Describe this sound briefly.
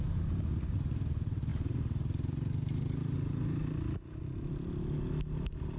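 Dirt bike engine running while riding, its pitch rising several times as the throttle is opened and easing off between.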